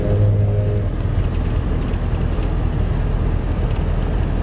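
Engine and road noise heard inside a moving pickup truck's cab: a steady low rumble with tyre noise, and a stronger low engine hum for about the first second.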